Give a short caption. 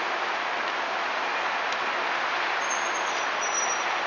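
Steady hiss of road traffic, with two short, sharp hisses.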